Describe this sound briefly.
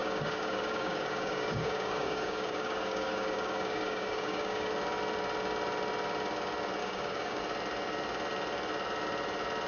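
An 8mm film projector running.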